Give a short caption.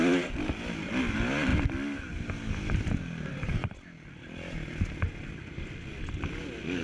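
Kawasaki motocross bike's engine heard from on board, revving up and falling back again and again as the rider works the throttle and gears around the dirt track, with wind rushing over the microphone.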